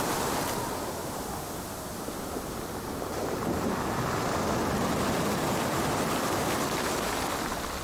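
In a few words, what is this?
rushing noise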